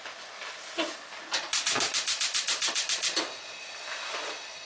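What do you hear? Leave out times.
Gas hob burner being lit.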